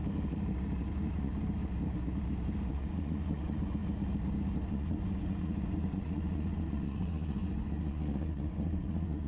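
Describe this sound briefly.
Harley-Davidson trike's V-twin engine running steadily while riding.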